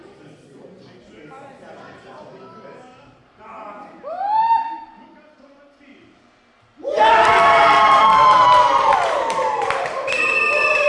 Cologne - Goooooooaaaaaaal at the FIFA World Cup 2010
Watching the World Cup game England vs. Germany when Lukas POdolski strikes 2:0